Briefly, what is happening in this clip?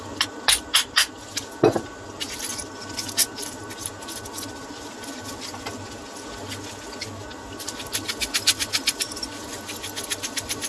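Small parts being handled: a 3D-printed plastic block and a steel screw, with faint scratches and ticks.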